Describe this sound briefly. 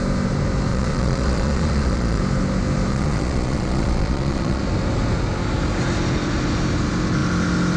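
Kawasaki Z650 motorcycle engine running under way, its pitch shifting a little up and down with the throttle, over a steady rush of wind noise.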